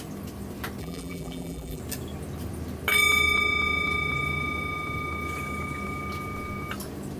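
Metal singing bowl struck once with a wooden striker about three seconds in, ringing with several clear overtones that slowly fade, then cut short about a second before the end. It is struck as a cleansing before a card reading.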